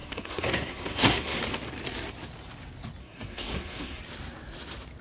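Handfuls of dry pine wood shavings rustling as they are scooped up by hand and spread, with a louder crackle about a second in.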